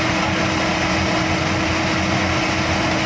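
Steady hum of an idling car heard from inside the cabin, with one constant low tone running through it.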